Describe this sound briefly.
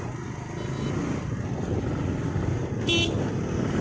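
Motorcycle riding along a road: engine, tyre and wind noise running steadily.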